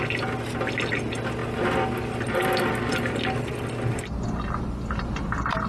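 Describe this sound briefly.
Tap water running and splashing in a kitchen sink as dreadlocks are rinsed under it to wash out conditioner.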